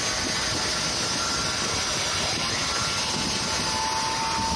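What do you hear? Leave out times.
Handheld electric marble cutter running at full speed as its blade cuts straight through a floor tile: loud and steady, with a high whine over the grinding.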